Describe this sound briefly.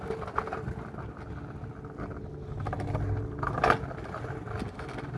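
Kick scooter rolling over pavement: a steady rumble and rattle from the wheels and deck, with a few sharp knocks.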